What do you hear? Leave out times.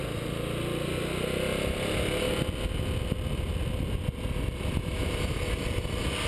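Small motor scooters running as they are ridden.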